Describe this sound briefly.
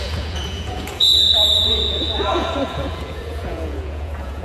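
Basketball game in a gym: a ball bouncing on the hardwood floor and players' and spectators' voices echoing in the hall, with a steady low hum beneath.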